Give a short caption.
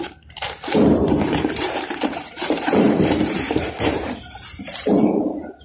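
Handling noise from a tactical headset and its hard-shell carrying case: irregular rustling and rubbing in short bursts, with a few sharp clicks and knocks.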